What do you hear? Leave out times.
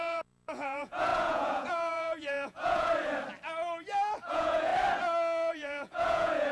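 A group of male recruits shouting a U.S. Marine Corps cadence chant in unison, in short repeated call-and-response lines.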